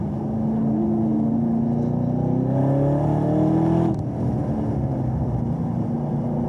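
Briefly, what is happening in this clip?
2017 Camaro ZL1's supercharged 6.2-litre V8, heard from inside the cabin at track speed: it holds high revs on a straight.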